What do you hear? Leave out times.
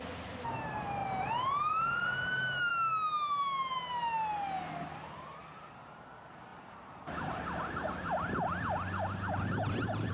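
Fire truck sirens from several trucks in turn. A siren winds down over rain hiss on a wet road.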